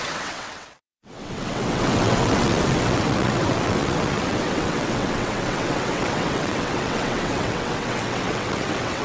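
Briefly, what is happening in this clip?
Steady rain falling on broad leaves, a dense, even hiss of drops.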